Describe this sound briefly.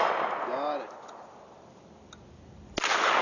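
Three shots from a 9mm Glock 34 Gen 5 MOS pistol.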